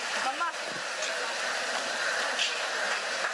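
Audience applause with crowd noise, a steady dense clatter of many hands clapping.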